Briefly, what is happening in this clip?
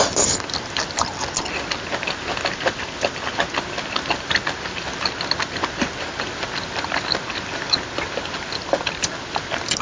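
Close-miked chewing of raw beef slices dipped in chili sauce: wet, sticky mouth sounds and irregular smacks and clicks.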